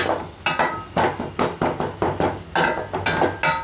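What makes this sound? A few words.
spoon in pan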